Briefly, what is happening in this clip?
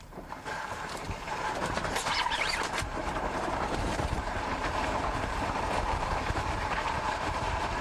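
Steady rumble of boots sliding over a snow-covered road as a person is towed behind a moving electric golf cart, mixed with wind buffeting the microphone.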